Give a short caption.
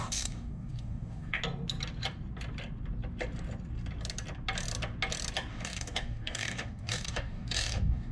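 Socket ratchet clicking in quick runs with short pauses, as engine mounting bolts are tightened down on a minibike's motor plate.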